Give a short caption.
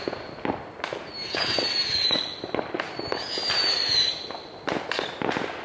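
Neighbourhood fireworks going off: a dense run of bangs, booms and crackling pops.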